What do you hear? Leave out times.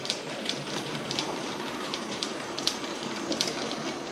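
00 gauge model train running, a Hornby Ruston diesel shunter hauling small four-wheel coaches and wagons: a steady running sound from the motor and wheels on the rails, with irregular clicks as the short-wheelbase wheels cross rail joints and pointwork.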